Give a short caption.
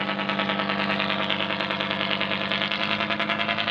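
Simulated ship diesel-engine sound.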